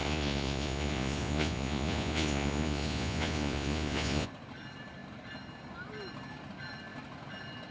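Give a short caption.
Diesel freight train passing close by: a loud steady engine drone and the rumble of wagons rolling past.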